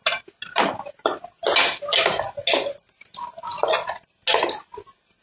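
A cooking utensil tapping and knocking against a pan as okra is stirred and sautéed. It makes a dozen or so short, irregular clicks and knocks.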